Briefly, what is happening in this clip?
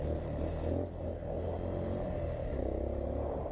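Dirt bike engine running under way, its revs rising and falling with the throttle, with wind buffeting the microphone.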